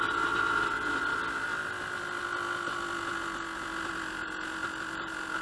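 Dirt bike engine idling with a steady, even hum.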